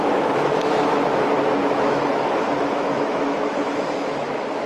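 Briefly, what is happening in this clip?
E4 series Max double-deck Shinkansen pulling out of the platform: a steady motor whine over the rumble of the wheels, fading slowly as the last car moves away.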